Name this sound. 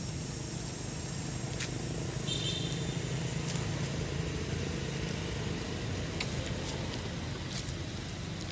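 vehicle engine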